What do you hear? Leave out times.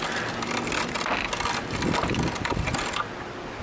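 A hand-cranked cast metal meat grinder is being turned, its auger forcing raw iguana meat through the plate with irregular creaking and clicking.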